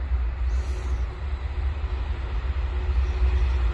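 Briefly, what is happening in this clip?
Low rumble of an approaching diesel-hauled freight train, still out of sight, growing steadily louder.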